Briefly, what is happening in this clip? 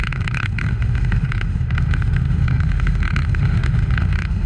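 Steady rushing wind on the microphone of a camera riding on a road bicycle at speed, with rumble from the tyres on the asphalt.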